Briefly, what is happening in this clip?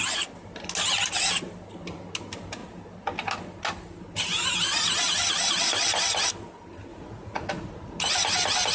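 Homemade electric screwdriver, a small N20 geared DC motor in a PVC tube, whirring as it turns screws in a plastic multimeter case.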